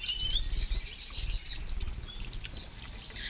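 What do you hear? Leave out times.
A flock of European goldfinches of the large Mayor type twittering and chirping continually, many short quick calls overlapping.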